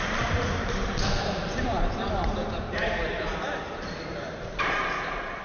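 A volleyball bouncing on a hard gym floor, a few separate knocks, while players' voices echo around a large sports hall.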